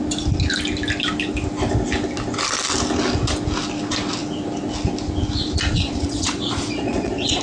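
Pani puri being eaten: the crisp, pani-filled shell crunching and squishing in the mouth, then wet chewing with small clicks, over a faint steady hum. The loudest crunch comes about two and a half seconds in.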